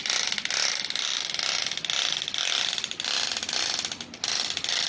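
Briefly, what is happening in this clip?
Corded electric drill boring a hole down into a metal plate on the floor.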